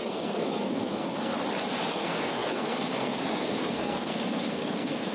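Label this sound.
surf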